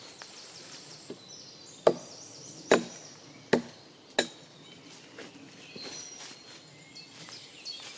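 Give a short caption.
Axe chopping into a fallen birch log.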